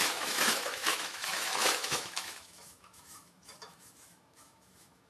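Weetabix wheat biscuits being crushed by hand into a bowl of yogurt: dry crunching and crumbling for about two and a half seconds, then only faint rustles.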